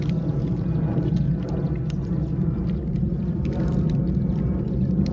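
Gray langur crunching an apple close to the microphone: irregular crisp clicks over a steady low rumble.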